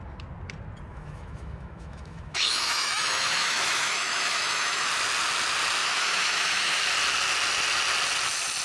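Electric angle grinder switched on about two and a half seconds in, spinning up quickly with a high whine, then running steadily with a dense hiss as the bolt's threads are held against the disc to grind a small groove that cleans out the threads.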